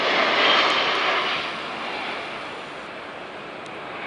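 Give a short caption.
Delta Boeing 777-200LR's GE90 turbofans on final approach, passing close by with gear down.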